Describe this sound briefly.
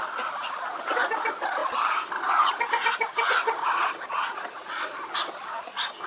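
A flock of Muscovy ducks calling to one another in a steady run of many short, overlapping calls.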